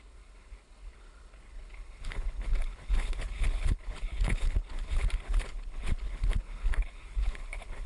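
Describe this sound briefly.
A person running through forest undergrowth with a body-worn camera: regular heavy footfalls on leaf litter and brush, with the camera and gear bumping and rubbing against the microphone.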